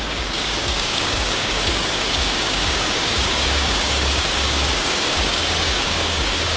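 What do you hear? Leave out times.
Steady heavy rain, with low rumbles of thunder rolling in and out.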